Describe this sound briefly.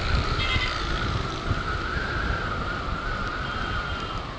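Yamaha YBR 125's single-cylinder engine running at cruising speed with wind rushing over the microphone.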